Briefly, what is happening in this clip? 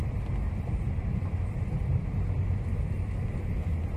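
Steady low rumble of a Puyuma (TEMU2000) tilting electric express train running at speed, its wheels on the rails heard from inside the carriage.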